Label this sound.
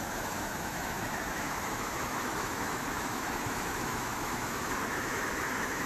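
stream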